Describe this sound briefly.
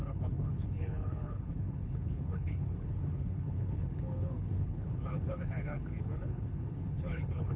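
Steady low road and engine rumble heard inside a moving car's cabin while driving at highway speed.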